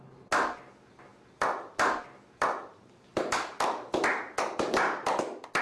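A small group of men clapping. It starts as single slow claps spaced about a second apart, then more hands join about three seconds in and it quickens into brisk applause.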